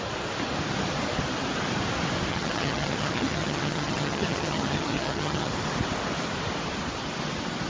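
Ocean surf breaking and washing up a sandy beach: a steady, even hiss of waves, with occasional low wind buffeting on the microphone.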